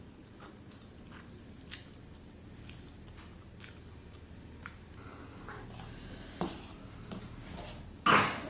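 Close-up mouth sounds of a person eating spicy instant noodles: soft wet chewing and small mouth clicks, with a brief louder burst about eight seconds in and a few sharper clicks just after.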